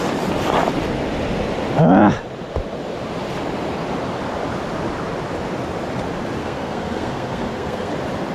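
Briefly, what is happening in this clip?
Steady rushing of a mountain stream's water.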